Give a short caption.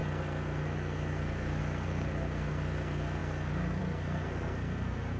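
A large engine running steadily under load.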